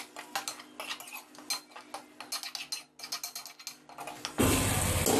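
Metal ladle scraping and clinking against a metal karahi as mutton karahi is stirred while it fries in butter. About four and a half seconds in, a loud frying sizzle comes in suddenly.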